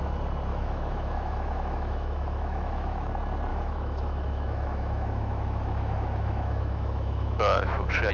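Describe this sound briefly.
Robin DR400 light aircraft's piston engine running at taxi power, heard inside the cockpit as a steady low drone.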